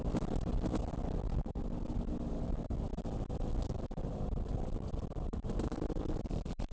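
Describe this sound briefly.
Dirt bike engine running loud under way.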